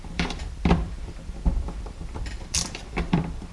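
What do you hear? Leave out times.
A string of about eight short, irregular knocks and clicks on a tabletop from hands pressing plasticine (wax-based modelling clay) flat and handling a plastic star mould.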